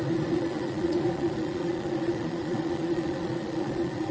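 Gas furnaces in the heating warm-up: draft inducer motors and lit burners running as a steady hum and rush, before the blower has started.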